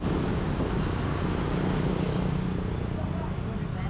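Steady low rumble of road traffic with a vehicle engine running close by, cutting in abruptly at the start.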